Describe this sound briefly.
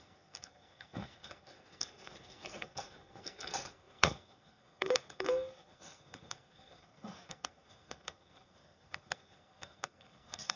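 Handling of a K200 metal tube e-cigarette mod: scattered clicks, taps and light knocks as it is picked up, its buttons pressed and the clearomizer tank fitted.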